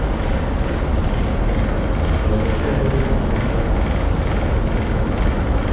pump, drilling, cars and loud train recorded under railway bridge. Soundfield Mic (ORTF decode from Bformat) Binckhorst Mapping Project